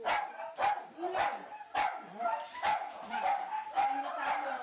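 Dogs barking noisily and repeatedly, about two sharp barks a second.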